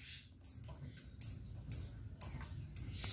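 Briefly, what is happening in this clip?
Lovebird calling.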